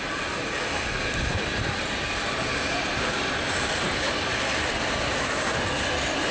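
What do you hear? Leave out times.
A train running past at close range on the rails.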